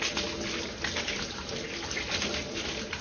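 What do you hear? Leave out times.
Kitchen faucet running into a stainless steel sink while an ear of corn is rubbed back and forth under the stream, with water splashing off the cob in uneven spatters.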